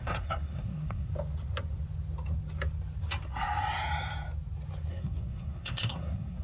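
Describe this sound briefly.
Plastic zip tie being threaded and pulled tight around a tractor hydraulic line: scattered small clicks of the ratcheting tie.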